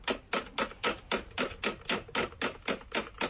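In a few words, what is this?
hammer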